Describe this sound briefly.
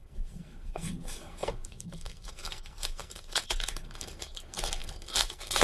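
Wrapper of a 2020 Panini Diamond Kings baseball card pack being torn open and crinkled by gloved hands.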